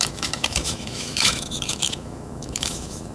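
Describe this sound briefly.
Small plastic packaging being opened and handled by hand: irregular rustling, crinkling and sharp clicks.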